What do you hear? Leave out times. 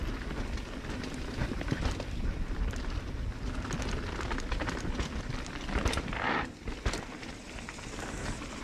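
Mountain bike descending a loose dirt trail: a steady rumble of tyres over dirt and stones, with constant small clicks and rattles, and wind buffeting the microphone.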